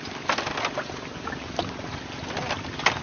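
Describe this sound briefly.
Water lapping and trickling at the edge of a fishing spot on a reservoir.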